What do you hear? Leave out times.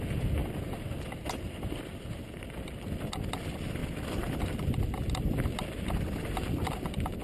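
Mountain bike tyres rumbling over a loose, rocky dirt trail at speed, with wind buffeting the camera's microphone and frequent sharp clicks and rattles from gravel and the bike.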